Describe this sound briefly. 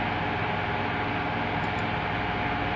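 Steady hiss with a low hum and a few faint high ticks scattered through: room tone with no speech.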